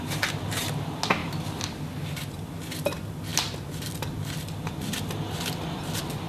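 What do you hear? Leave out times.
A ceramic knife slicing a banana over a ceramic bowl: a string of short soft cuts and taps.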